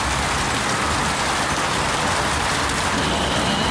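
Steady rushing splash of running water from a rock water feature, with a faint thin high tone joining about three seconds in.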